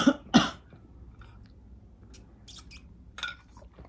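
A woman coughing twice in quick succession near the start, clearing a tickle in her throat, then a few faint small sounds.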